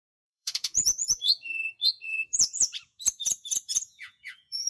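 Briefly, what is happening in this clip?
Hill blue flycatcher (tledekan gunung) singing: phrase after phrase of high, quick whistled notes sliding up and down, with short pauses between them.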